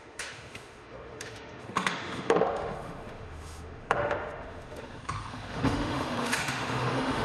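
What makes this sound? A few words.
electric kettle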